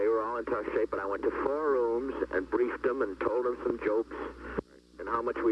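Speech only: a man talking over a telephone line in an old tape recording, with a short pause about four and a half seconds in.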